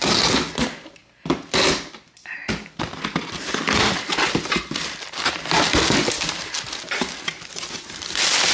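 Packaging crinkling and rustling as it is handled, in irregular bursts.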